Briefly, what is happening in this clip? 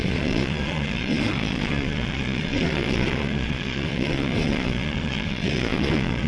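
Freight train of loaded container flatcars rolling past, the wheels clattering over the rail joints in a repeating rhythm.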